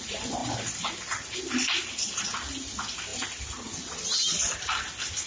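Two tabby cats wrestling on a plastic-bristle doormat: irregular scratching and scuffling of claws and bodies on the mat. A louder, higher rasp comes about four and a half seconds in.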